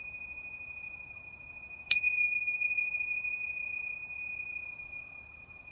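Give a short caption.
Pair of tingsha cymbals ringing with one clear, high tone.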